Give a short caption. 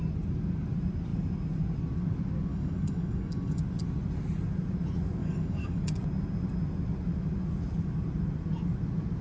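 Steady low cabin noise of a jet airliner in flight, with faint voices in the background.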